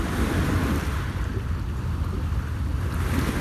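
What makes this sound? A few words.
lake waves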